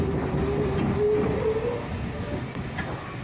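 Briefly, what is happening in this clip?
Seoul subway Line 2 train braking to a stop: loud, choppy running noise from the wheels and running gear.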